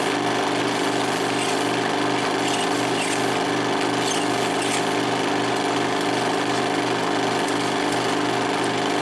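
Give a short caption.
16mm film projector running steadily, a continuous mechanical clatter with a few faint ticks scattered through it.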